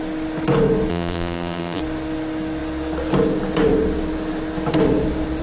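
Four sharp taps or knocks over a faint steady electrical hum. One comes about half a second in, then three follow close together between about three and four and a half seconds in, each with a short ringing tail.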